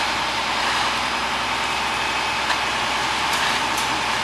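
Concrete mixer truck's engine running steadily while it discharges concrete down its chute, with a couple of faint taps about two and a half and three and a half seconds in.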